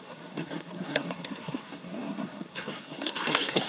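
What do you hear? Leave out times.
Water splashing and sloshing as a hooked smallmouth bass is reeled up beside an inflatable raft and netted, with scattered knocks and clicks. The splashing comes in several short bursts.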